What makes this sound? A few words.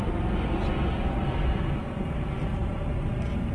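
engine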